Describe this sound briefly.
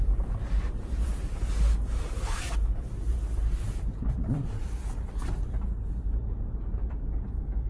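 2024 MG3 Full Hybrid+ on the move: a steady low road rumble, with several brief hissing swells rising and fading over it.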